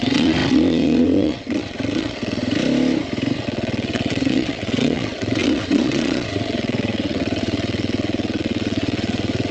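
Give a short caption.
The single-cylinder four-stroke engine of a 2021 Sherco 300 SEF enduro motorcycle running under load on trail, its revs rising and falling with the throttle.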